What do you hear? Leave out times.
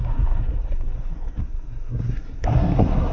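Car rolling slowly up a gravel driveway, heard from inside the cabin as a steady low rumble with light crackles of gravel under the tyres.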